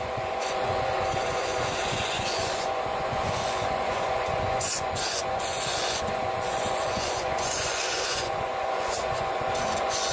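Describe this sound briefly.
Wood lathe running with a steady hum while a new, not yet sharpened turning chisel made from a coil spring scrapes the spinning wooden spindle, a rough rasping scrape that comes and goes in uneven strokes.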